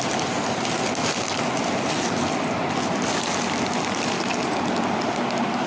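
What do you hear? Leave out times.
Plastic bags and plastic-wrapped clothing packs crinkling and rustling as they are handled.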